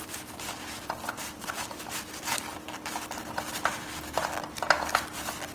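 Spin-on oil filter being twisted off a Harley-Davidson Sportster engine by a gloved hand: the glove rubbing on the canister, with scattered small clicks and crinkles of the paper rags packed beneath, over a faint steady hum. The loudest clicks come a little past the middle.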